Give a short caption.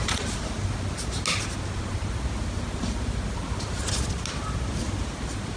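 Origami paper rustling and crinkling faintly as hands fold and crease it.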